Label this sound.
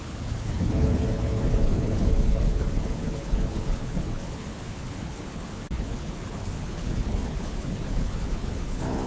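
thunderstorm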